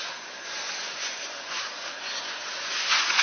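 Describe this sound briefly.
Rustling and scuffing of clothing and hiking boots as a man pulls the boots on and laces them.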